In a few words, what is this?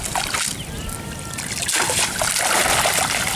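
cast net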